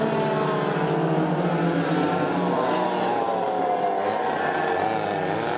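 Several vintage racing go-kart engines running hard, their pitches rising and falling as the karts accelerate, brake and pass. One engine's pitch dips and climbs back about three to five seconds in.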